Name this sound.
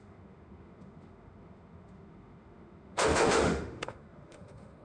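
rifle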